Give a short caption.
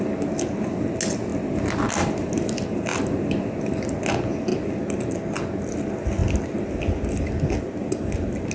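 A person biting and chewing a dry lump of edible clay (nzu), with irregular crisp cracks.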